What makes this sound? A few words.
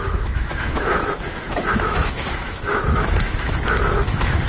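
breathing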